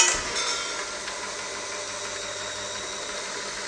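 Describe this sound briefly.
Electric hand mixer running steadily in a stainless steel bowl of crumbly flour mixture.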